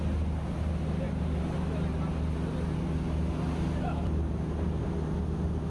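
A passenger launch's engines hum steadily and low, under a loud, even rush of storm wind and spray against the vessel.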